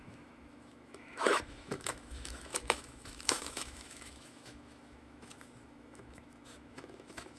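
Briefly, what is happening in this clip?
Trading-card pack wrappers and box packaging being torn open and crinkled by hand in three bursts, with a few sharp clicks in between.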